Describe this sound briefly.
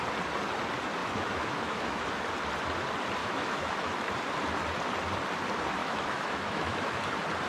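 Small rocky mountain stream running over stones in shallow riffles: a steady, even rush of water.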